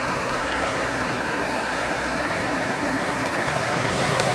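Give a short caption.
A maxi-scooter's engine running as it rides past on wet paving.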